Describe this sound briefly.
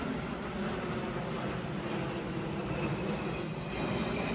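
Twin-engine wide-body jet airliner flying low overhead on landing approach.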